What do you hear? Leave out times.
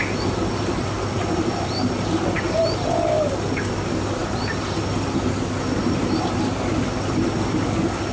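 Birds calling in a tropical garden: short high chirps scattered throughout.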